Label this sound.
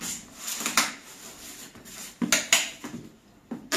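packing tape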